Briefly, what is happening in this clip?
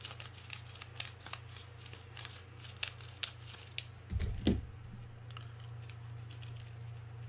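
Scratchy hand wiping and scrubbing of fishing reel drag parts.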